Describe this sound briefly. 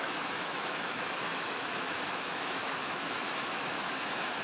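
Heavy rain falling steadily on a wet concrete rooftop, a dense, even hiss that does not let up.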